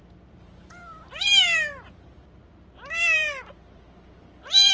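Newborn kitten mewing loudly, a high call about every one and a half seconds, each one rising then falling in pitch; two full calls in the middle, the end of one at the start and another beginning near the end.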